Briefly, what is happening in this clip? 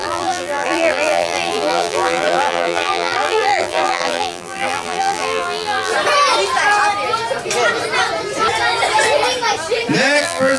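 Background chatter of a crowd of party guests, many overlapping voices with children's voices among them.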